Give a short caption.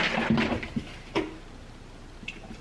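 Cold brew coffee poured from a bottle into a glass jar over ice, amid scattered clinks and knocks of bottles, a cap and glass on the counter.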